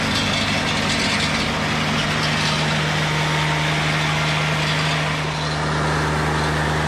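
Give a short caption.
IRUS Deltrak 2.5 tracked slope mower running steadily.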